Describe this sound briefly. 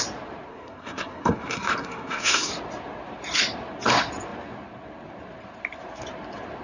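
An Apple AirTag's paper and cardboard packaging being torn open and unfolded: a run of separate short rips, scrapes and rustles.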